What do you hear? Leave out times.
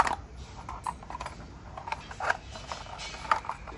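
Hard plastic toy parts clicking, tapping and knocking as they are handled, with irregular handling noise.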